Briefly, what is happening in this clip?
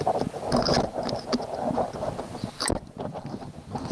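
A metal tool scraping and tapping corrosion off a car battery's terminal clamp: uneven scrapes with sharp metallic clicks.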